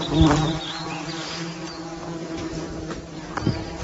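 Honey bees buzzing around a freshly cut wild comb, a steady low hum: agitated bees that are stinging a lot. A brief thump about half a second in.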